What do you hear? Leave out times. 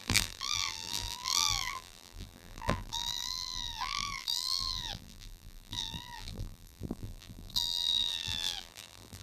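Two young kittens meowing over and over in a chorus of short, high mews, one call following another, begging for food.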